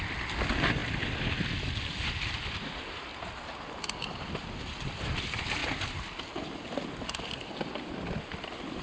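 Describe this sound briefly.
Mountain bike riding down a leaf-covered dirt trail: wind buffeting the camera microphone over the uneven rumble of the tyres on the ground and the rattle of the bike.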